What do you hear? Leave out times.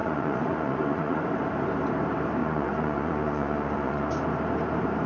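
Steady roar of a jet airliner's cabin at cruise altitude.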